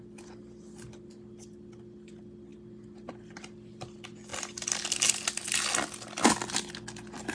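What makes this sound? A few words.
card pack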